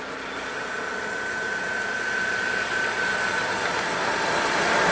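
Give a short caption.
A vehicle engine running and growing steadily louder as it approaches.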